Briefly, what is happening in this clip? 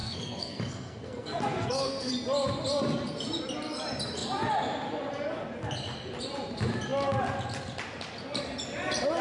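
Basketball game sounds in a gymnasium: a basketball bouncing on the hardwood floor amid indistinct shouting and chatter from players and spectators, echoing in the large hall.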